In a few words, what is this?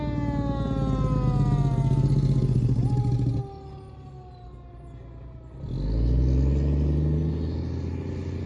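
fire engine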